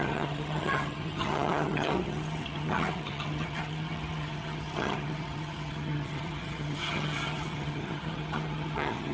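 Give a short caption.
Caterpillar 320C hydraulic excavator's diesel engine running steadily under load, with irregular clattering and scraping of soil and rock as the bucket digs and dumps.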